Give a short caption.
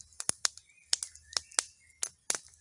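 Wood campfire crackling under cooking shashlik.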